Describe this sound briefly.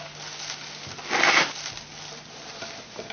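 Scuffling and rustling in straw as bodies move on the ground: irregular crackles and soft knocks.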